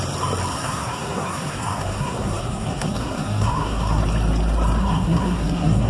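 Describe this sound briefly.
HO-scale model freight train rolling past on its track.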